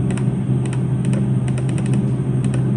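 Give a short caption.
Irregular clicks of keys being pressed on a computer keyboard, some in quick runs, while a G-code line is being edited, over a steady low hum.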